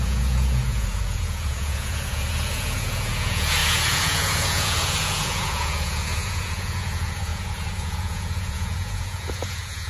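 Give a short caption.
Vehicles driving past on a wet street over a steady hiss of rain.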